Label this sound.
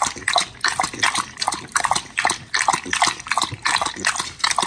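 dog drinking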